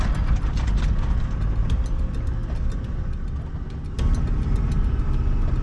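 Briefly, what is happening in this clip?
Four-wheel drive (a Troop Carrier) driving along: a loud steady rumble of engine and road.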